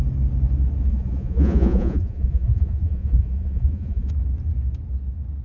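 Cabin sound of a 1994 Chevrolet Astro van on the move: a steady heavy engine and road rumble, with a brief rush of noise about one and a half seconds in and two faint clicks near the end.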